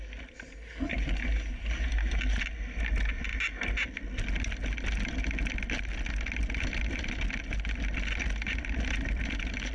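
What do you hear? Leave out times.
Wind buffeting the microphone of a camera riding along on a mountain bike descending a dirt trail, a heavy steady rumble over constant small clicks and rattles from the bike and tyres on the rough ground.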